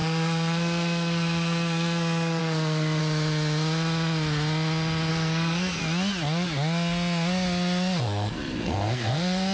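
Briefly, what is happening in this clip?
Gas chainsaw running at high revs, bucking a felled oak trunk into rounds. Its pitch holds steady and dips and recovers several times.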